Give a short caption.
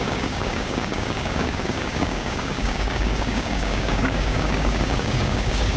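Steady rain falling on a slush- and hail-covered street, an even hiss of water.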